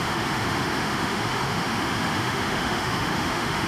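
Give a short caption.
Fountain water falling as a circular curtain from a raised rim and splashing into the basin, a steady rushing splash.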